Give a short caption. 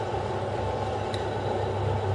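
Metal lathe running slowly with an off-centre, unbalanced workpiece in the chuck while a twist drill in the tailstock chuck bores a hole through it: a steady motor hum throughout.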